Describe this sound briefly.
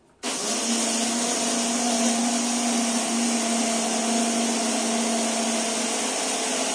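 Small electric mixer-grinder (mixie) crushing soaked peanuts with a little water to make peanut milk.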